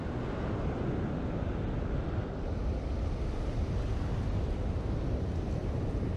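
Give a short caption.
Small surf waves breaking and washing in foam, with steady wind noise buffeting the microphone.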